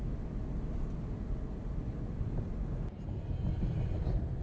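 Scania R500 truck's diesel engine pulling a heavy load of about 25 tons, a steady low drone heard inside the cab. About three seconds in the sound changes abruptly to a deeper, duller mix of the same engine running.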